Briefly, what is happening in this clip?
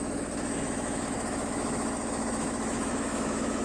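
BJR F 3800 compact tractor's Lombardini 5LD-825-2 two-cylinder air-cooled diesel running steadily while towing a box scraper that grades a dirt track.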